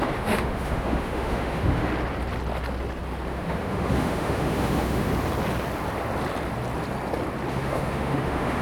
開元港, Koto island - Small port
Small port, Traffic Sound, Sound tide
Zoom H2n MS +XY